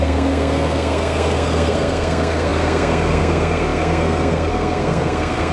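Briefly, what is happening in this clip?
Diesel railcar pulling away from the platform.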